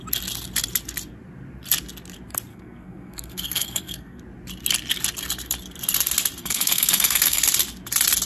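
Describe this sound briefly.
Rustling and clicking handling noise as a wooden toy subway car is turned over in the hands. It comes in short bursts, with a few longer stretches of rubbing.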